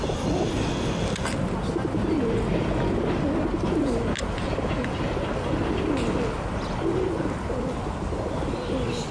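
Pigeon cooing repeatedly, a series of low falling calls, with two sharp clicks about one and four seconds in.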